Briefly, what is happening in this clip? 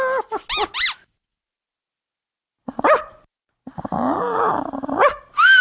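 Dog sounds for a sock-puppet dog: a run of short, high, held yelps.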